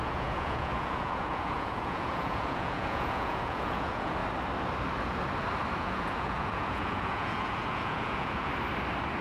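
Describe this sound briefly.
Steady, loud traffic noise from a busy multi-lane highway close by, a constant wash of tyres and engines with a low engine hum underneath.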